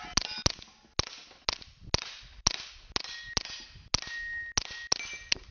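Suppressed KelTec Sub2000 Gen 2 carbine firing a rapid string of about a dozen shots, roughly two a second, most followed by the short ring of a steel target plate being hit. The string stops near the end.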